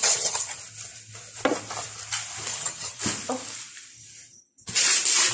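Plastic packaging and bubble wrap crinkling and rustling in a series of sharp bursts as a parcel is unwrapped by hand, breaking off briefly near the end.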